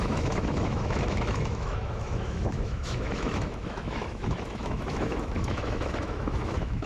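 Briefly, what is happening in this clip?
Wind buffeting the microphone over the rumble and rattle of a mountain bike riding fast down a dirt trail, with scattered knocks from the bumps.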